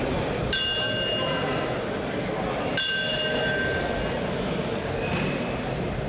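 A metal bell struck twice, about two seconds apart, each ring high and fading over a second or two, over the steady murmur of a sports hall.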